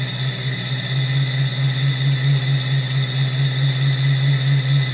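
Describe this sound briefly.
Electric chain hoist motor running steadily while lowering a heavy engine: a low hum with a thin, steady high whine.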